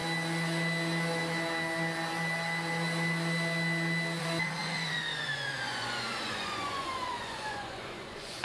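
Electric random orbital sander running on a plywood face, a steady motor whine. About halfway through it is switched off and its pitch falls as the pad spins down, and a short knock follows near the end.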